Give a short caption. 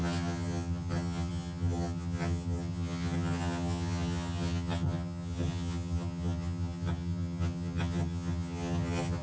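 Chalk drawing lines on a blackboard: faint scratching with a few scattered sharp taps, over a steady low hum.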